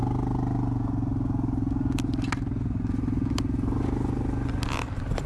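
ATV engine running steadily at a fixed speed, stepping up in level just after the start, with a few sharp clicks and scrapes over it.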